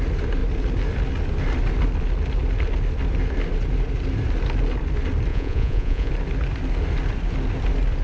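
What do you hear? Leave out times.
Gravel bike tyres rolling steadily over a dirt and gravel path, with a strong low rumble of wind on the handlebar camera's microphone.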